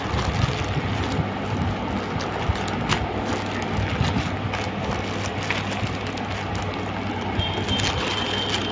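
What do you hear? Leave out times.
Plastic courier mailer bag crinkling and tearing as it is pulled open by hand, with scattered rustles and clicks over a steady low hum.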